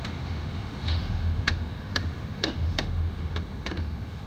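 Chickens pecking at cracked corn: sharp, irregular beak taps, about seven in all, over a low steady rumble.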